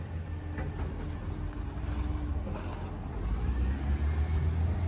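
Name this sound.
garbage truck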